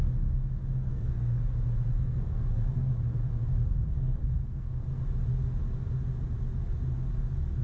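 Car in motion: a steady low rumble of engine and road noise, heard from inside the cabin.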